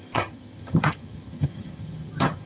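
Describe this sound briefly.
Wooden grip panels and metal clamps handled on a workbench.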